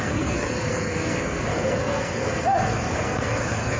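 Outdoor basketball court ambience: a steady background hum, a brief high squeak about two and a half seconds in, and a single sharp thud of the basketball bouncing about a second later.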